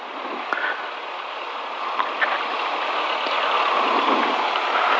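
Cabin noise of a Diamond DA20 Eclipse rolling on the runway after landing: the engine at low power and the airflow blend into a steady hiss, growing slightly louder, with a couple of faint clicks.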